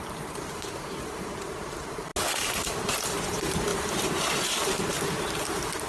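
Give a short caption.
Honeybees clustered on an open comb, buzzing in a steady hum.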